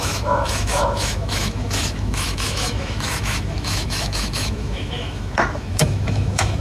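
Aerosol spray can giving a run of short hissing squirts, about two or three a second, onto a car door's window regulator mechanism, then a few sharp clicks near the end.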